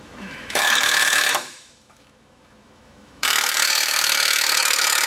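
Cordless impact wrench running on a bolt in two bursts: a short one about half a second in, then a longer one of about three seconds.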